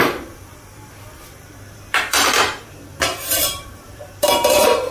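Metal cookware clattering: a steel ladle knocking against an aluminium cooking pot and its aluminium lid being handled. About four separate clanks, the last one ringing briefly.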